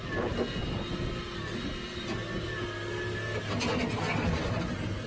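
Volvo crawler excavator's diesel engine running under load as it climbs the ramps of a lowboy trailer, with a steady low hum and scattered metallic knocks from the machine.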